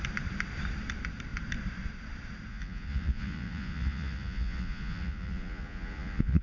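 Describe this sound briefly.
Atomic Crimson skis running fast on packed, groomed snow: a steady scraping hiss from the edges under heavy wind rumble on the microphone.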